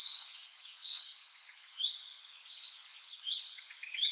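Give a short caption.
Small birds chirping and twittering: a steady run of quick high chirps and short trills, faint, with no other sound under it.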